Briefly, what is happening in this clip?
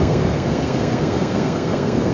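Rough Black Sea surf breaking over and around shoreline rocks: a continuous rushing wash that swells and eases as the waves come in.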